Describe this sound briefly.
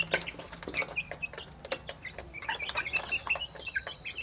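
A flock of half-grown chicks peeping and chirping continuously in short high calls while they feed, with many sharp taps from their beaks pecking at the feeder.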